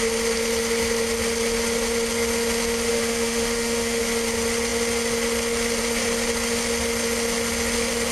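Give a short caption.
Electric blender running at one steady speed, its motor whining at a constant pitch as it purees fruit and coconut milk into a smoothie.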